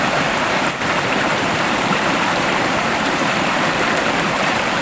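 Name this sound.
stream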